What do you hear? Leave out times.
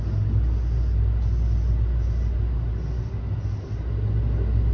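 Interior running sound of a JR West 321 series electric train, heard inside the unpowered trailer car Saha 321-31: a steady low rumble of wheels on rail that swells and eases, with a few sharp clicks.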